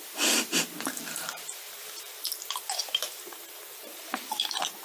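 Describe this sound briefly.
Close-miked mouth sounds of a person chewing soft cake.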